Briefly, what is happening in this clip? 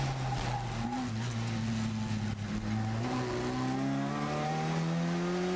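Škoda 100 rally car's rear-mounted four-cylinder engine heard from inside the cabin, driven hard. The engine note climbs repeatedly through the gears, with sharp drops several times as the driver lifts off or brakes.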